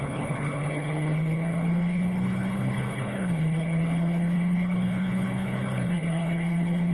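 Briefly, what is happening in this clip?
Porsche 996 GT3 Cup's naturally aspirated flat-six, heard from inside the cockpit at racing speed. The engine note climbs steadily through each gear and drops sharply at every upshift, with quick dips and blips where the driver brakes and changes down.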